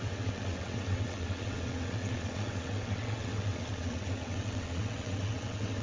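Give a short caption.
Steady low mechanical whir.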